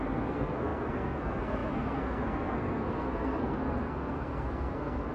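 Steady, even background noise of a metro station platform, with a train standing at the platform.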